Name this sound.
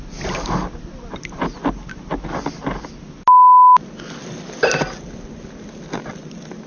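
beep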